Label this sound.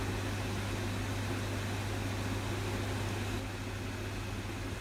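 mechanical hum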